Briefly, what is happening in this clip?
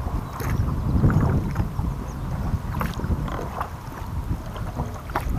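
Kayak paddle strokes.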